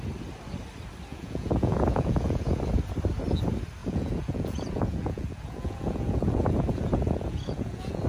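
Wind buffeting the microphone in uneven gusts, a low rumble that grows louder about one and a half seconds in and dips briefly in the middle.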